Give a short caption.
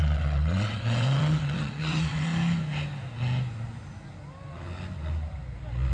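Off-road four-by-four's engine revved hard over and over, its pitch climbing and dropping with each surge of throttle while the vehicle works over rocky ground.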